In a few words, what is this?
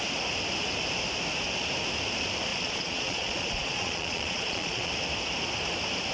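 stream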